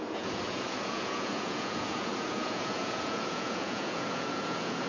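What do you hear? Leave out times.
Steady factory machinery noise, a constant mechanical hiss with a faint high whine slowly rising in pitch.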